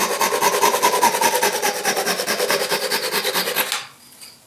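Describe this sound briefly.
Flush-cut pull saw trimming a wooden dowel flush with the surface in quick, even strokes.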